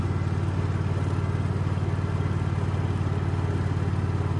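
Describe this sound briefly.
Single-cylinder petrol engine of a Rabbit ride-on lawn mower running steadily.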